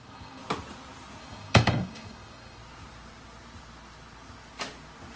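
Wooden spoon stirring thick stuffing in a stainless steel skillet. A few light knocks of spoon against pan, and one louder thunk about one and a half seconds in.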